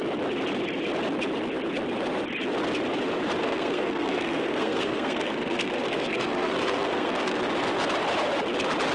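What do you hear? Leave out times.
Steady, loud noise of a moving vehicle heard from inside it: engine and road rumble mixed with wind buffeting the microphone.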